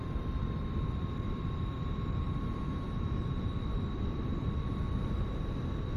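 Heavy wind rush over the microphone of a BombMoto B1 electric dirt bike riding at about 45–48 mph, with a thin, steady high whine from its electric drive that creeps slightly up in pitch as the bike gains speed.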